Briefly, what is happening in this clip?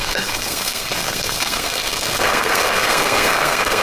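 Basmati rice boiling in water in an aluminium pot over a wood fire, with a few sharp metallic knocks from the pot's lid being handled.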